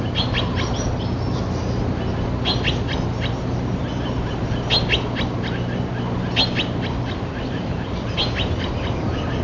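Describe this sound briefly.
Birds giving short, sharp calls in quick series, again and again, over a steady low hum.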